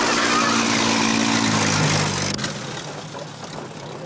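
Engine of a vintage open touring car running steadily, then dropping in pitch about two seconds in and dying away, as if slowing and shutting off.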